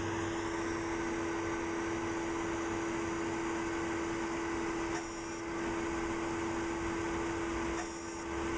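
Steady whirring hum and rushing air of a cosmetic laser machine's cooling, with a constant droning tone.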